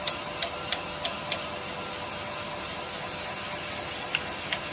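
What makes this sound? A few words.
hammer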